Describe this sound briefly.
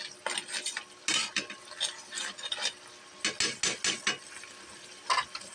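A spoon stirring crabs in a pan of boiling butter-garlic sauce: irregular sharp clinks and scrapes against the pan.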